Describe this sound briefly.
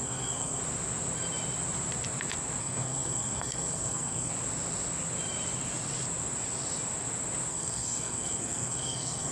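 Insects trilling steadily and high-pitched.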